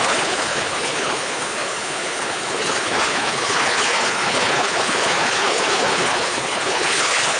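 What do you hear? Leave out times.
Storm-surge sea waves breaking against a stone sea wall and over concrete steps, a steady rush of surf with water splashing and pouring back off the steps.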